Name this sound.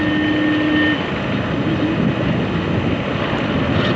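wind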